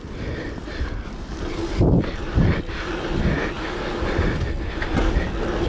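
A mountain bike rolling fast on an asphalt pump track: knobby tyres humming on the tarmac and wind on the microphone. There is a loud low thump about two seconds in and a sharp knock near five seconds.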